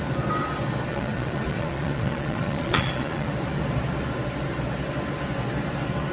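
Steady din of running gear-cutting machinery in a machine shop, with a single sharp metallic clink about two and a half seconds in as a steel gear is handled at the machine.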